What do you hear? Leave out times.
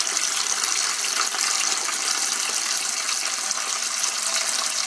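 Water pouring from a drain hose into a plastic bucket as the house's water lines are drained after the main is shut off.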